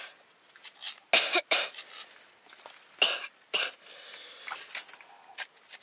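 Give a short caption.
A large cleaver-style knife scraping and shaving the skin off raw potatoes over a bowl of water, in irregular sharp strokes.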